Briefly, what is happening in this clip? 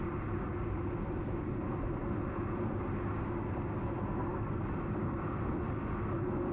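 Steady road, tyre and engine noise of a car cruising at highway speed, heard from inside the cabin.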